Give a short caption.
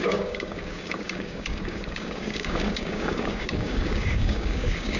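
Mountain bike rolling fast down a dirt singletrack: tyres running over dirt and roots, the bike rattling and clicking over bumps, with wind buffeting the microphone.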